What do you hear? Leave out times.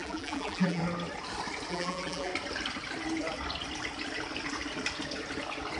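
Steady splashing of thin streams of water pouring from a row of wall spouts onto the wet ground and drain grate below.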